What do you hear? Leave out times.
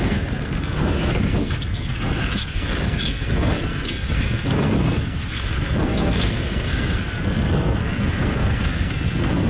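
Downhill mountain bike riding fast down a rough dirt trail, heard through a GoPro with steady wind rumble on the microphone, tyre noise and frequent knocks and rattles from the bike over bumps.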